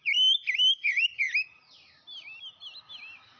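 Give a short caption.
Oriental magpie-robin singing.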